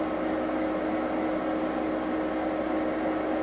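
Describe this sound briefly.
Steady mechanical drone inside the cab of a Conrail SD60M diesel-electric locomotive, with a couple of steady hum tones over an even rushing noise: the locomotive idling.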